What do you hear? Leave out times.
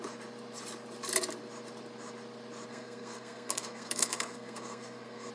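Cables and plastic connectors handled inside a steel PC case: rustling and scraping with scattered small clicks and knocks, over a steady background hum.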